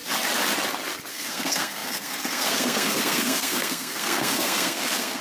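Crumpled newspaper and bubble-wrap packing rustling and crinkling as hands rummage through a cardboard box, a continuous rough rustle with many small crackles.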